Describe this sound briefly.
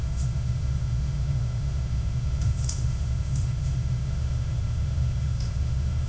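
A few scattered computer-keyboard key clicks as a verification code is typed.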